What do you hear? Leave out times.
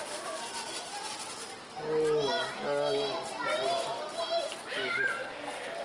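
Children playing and calling out, their high voices rising and falling in overlapping shouts with no clear words.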